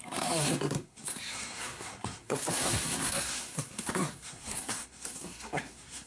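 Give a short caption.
Zipper of a fully packed Nomad Lane Bento fabric travel bag being pulled closed in short, uneven runs. Rustling and a few thumps come in between as the bag is shifted and turned.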